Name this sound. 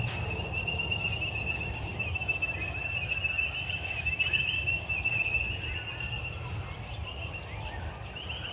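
insects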